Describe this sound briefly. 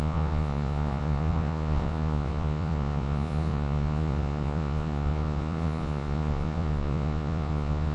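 Steady running noise of an E2 series Shinkansen heard from inside the passenger cabin: a deep, even rumble of wheels on rail with a faint steady hum over it.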